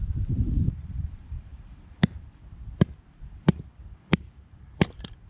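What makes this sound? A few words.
knocks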